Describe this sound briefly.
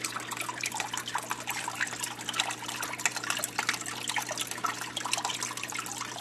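Water trickling and dripping steadily in a terrarium's water feature, running off driftwood and rock into a shallow pool, with a steady low hum underneath.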